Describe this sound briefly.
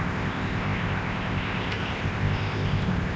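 Steady road traffic noise.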